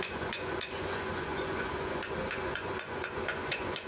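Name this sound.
hammer tapping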